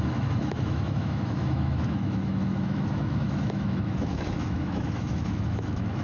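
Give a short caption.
Mercedes-Benz Citaro C2 city bus's diesel engine and drivetrain running steadily under way, heard from inside the passenger cabin, with road noise.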